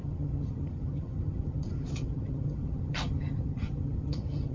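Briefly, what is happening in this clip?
A steady low rumble with a faint hum, with scattered faint clicks and rustles.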